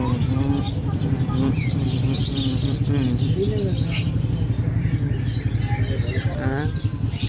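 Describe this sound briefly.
Many caged small birds chirping and tweeting, short high calls overlapping throughout, over a steady low background hum.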